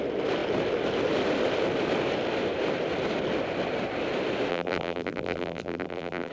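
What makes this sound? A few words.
mountain bike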